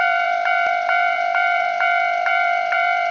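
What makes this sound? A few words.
crossing bell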